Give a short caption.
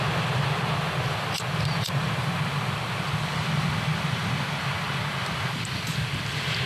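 A lighter being struck.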